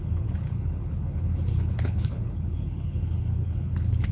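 Tarot cards being drawn and laid down on a table: several brief card slides and taps over a steady low hum.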